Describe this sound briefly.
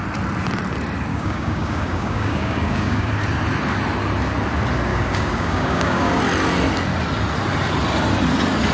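Road traffic noise from passing cars and minibuses.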